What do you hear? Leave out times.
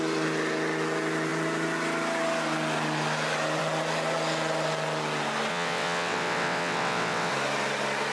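Lifted Cummins-diesel pickup doing a burnout: the engine is held at steady high revs, with a hiss of spinning tires underneath.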